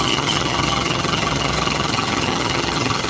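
Farm tractor's diesel engine running steadily at idle, with a faint knock about two and a half seconds in.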